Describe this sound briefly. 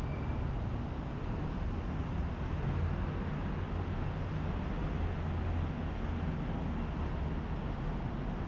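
Steady low rumble of city road traffic.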